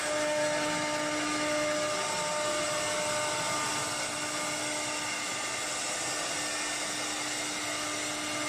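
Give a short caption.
The high-speed spindle motor of a 5-axis CNC router running as its bit carves a wooden workpiece: a steady whine that dips and wavers briefly a few times.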